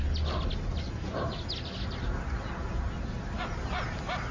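Birds chirping in short, quick calls, scattered at first and coming several in a row near the end, over a faint low rumble.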